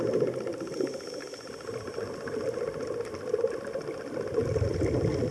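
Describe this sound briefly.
Scuba regulator exhaust bubbles heard underwater.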